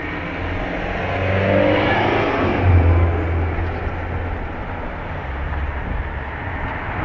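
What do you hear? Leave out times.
Cars driving past on a wet road.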